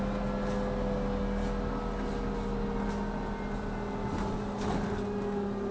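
Trolleybus electric drive heard from the cab: a steady electrical hum under a motor whine whose tones slowly fall in pitch as the trolleybus slows, with a few light rattling clicks.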